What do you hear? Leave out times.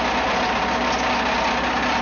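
Abrasive blast cabinet in use.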